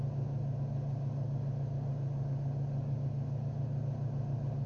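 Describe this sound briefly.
Vehicle engine idling with a steady low hum, heard from inside the cabin.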